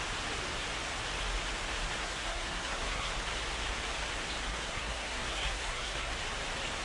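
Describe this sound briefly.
Steady rain, a soft even hiss.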